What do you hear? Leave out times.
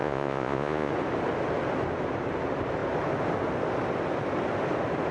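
Mountain river in high water rushing over rapids: a loud, steady rush of whitewater.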